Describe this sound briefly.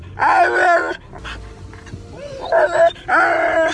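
Siberian husky vocalizing in a string of short howling, yodel-like calls that slide up and down in pitch.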